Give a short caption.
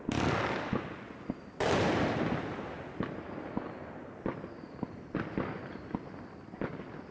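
Aerial fireworks shells bursting.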